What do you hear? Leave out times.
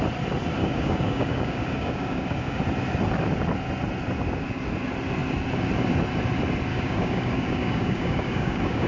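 A small vehicle running steadily along a road, heard from on board: a constant engine hum with road and wind noise.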